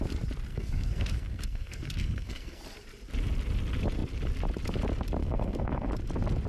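Wind buffeting the action camera's microphone, with a mountain bike's tyres and frame crunching and clattering over a rough trail in quick irregular knocks; the noise dips briefly about two and a half seconds in.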